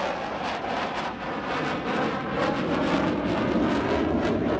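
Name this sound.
jet engine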